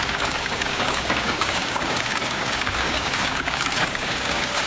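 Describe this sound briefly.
Hail and rain falling hard, a dense patter of many small impacts.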